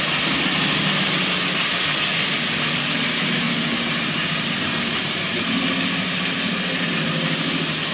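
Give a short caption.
Several N gauge model trains running at once: a steady hum and rumble from their small electric motors and wheels on the track, wavering a little as they go.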